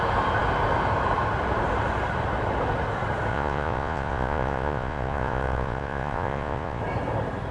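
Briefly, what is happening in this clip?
Steady rushing and rumbling of a passing vehicle, slowly fading away.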